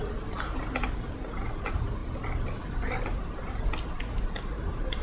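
A few faint, scattered clicks from a computer mouse and its scroll wheel over a low steady room hum.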